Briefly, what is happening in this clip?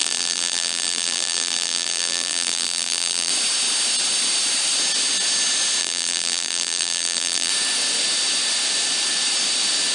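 Homemade CNC router's spindle motor running with a steady high-pitched whine as its small bit mills into a wood blank.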